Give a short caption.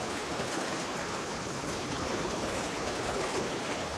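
Lake waves breaking and washing up on a pebbly shore.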